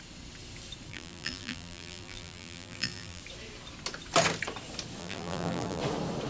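Metal fork clinking and scraping against a plate while someone eats, a few light clicks spread apart. About four seconds in comes a louder knock, followed by a rustling noise that grows toward the end.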